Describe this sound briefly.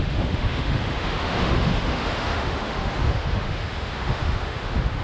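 Ocean surf breaking and washing over the jetty's boulders in swelling surges, with strong wind buffeting the microphone.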